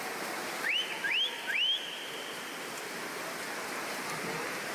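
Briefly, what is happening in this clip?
Backstroke swimmers splashing down the pool, a steady wash of water noise.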